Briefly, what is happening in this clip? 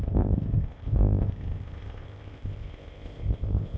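Engines of cars and an open safari truck idling and creeping along a tar road, heard as a loud, uneven low rumble that surges and drops.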